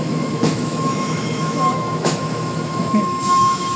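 Automatic car wash heard from inside the car: water spraying against the windows over a steady machine whine. Two sharp knocks come along the way, and a louder rush of spray follows near the end.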